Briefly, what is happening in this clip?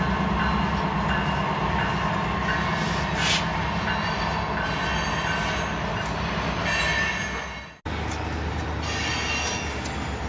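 Diesel-electric freight locomotives, GE ES44AHs with four-stroke GEVO engines, rolling past with a steady low engine drone.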